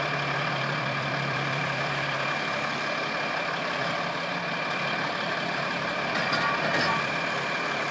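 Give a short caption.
Engines of a skid steer loader and a truck running steadily, with a steady high whine over them.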